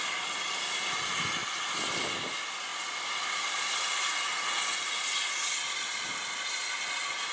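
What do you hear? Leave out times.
GWR steam locomotive standing with steam blowing off: a steady loud hiss with a ringing edge.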